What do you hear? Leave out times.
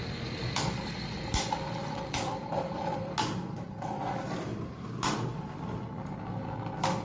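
Two Beyblade Burst spinning tops, Takara Tomy's Roktavor and Valtryek, whirring as they spin on a smooth tabletop, with sharp plastic clacks each time they collide.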